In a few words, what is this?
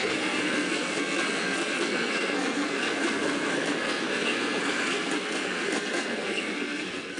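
passenger train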